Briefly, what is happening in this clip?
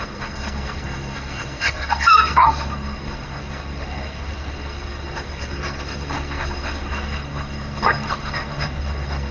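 Two pit bull-type dogs panting hard while they play-fight.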